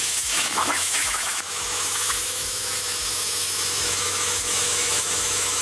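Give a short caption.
CNC plasma torch arc cutting quarter-inch copper plate: a loud, steady hiss of the arc and cutting air.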